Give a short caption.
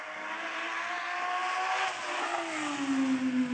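A car driving past at speed: its engine note builds as it approaches.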